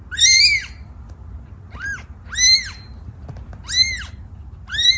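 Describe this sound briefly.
Very young kitten mewing.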